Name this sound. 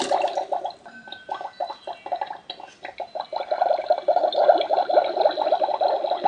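toy cauldron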